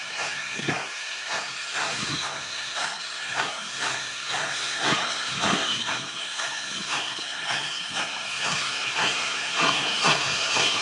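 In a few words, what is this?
steam locomotive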